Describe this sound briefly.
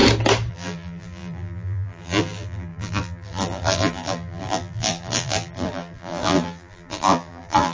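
Plastic lids being snapped shut onto plastic deli cups in a plastic tub: a run of sharp, irregular clicks and knocks.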